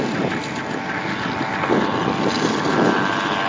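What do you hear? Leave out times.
Paramotor engine and propeller running steadily at a low, even speed, a droning hum with little change in pitch.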